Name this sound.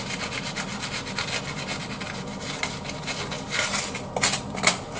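spatula scraping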